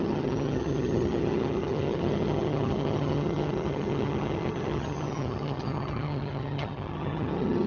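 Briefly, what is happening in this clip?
Peterbilt 389 semi-truck's diesel engine pulling under throttle with a high turbo whistle over road noise.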